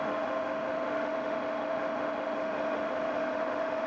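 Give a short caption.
A milling machine's four-insert face-mill cutter taking a dry cut (no coolant) along the edge of a 1030 steel billet.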